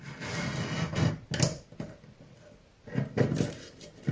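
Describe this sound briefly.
Paper trimmed with a craft knife drawn along a wooden ruler.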